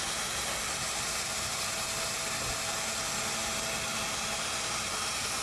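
A 12 V cordless drill spinning a foam polishing pad loaded with rubbing compound over a plastic headlight lens: a steady, even hiss with a faint whine.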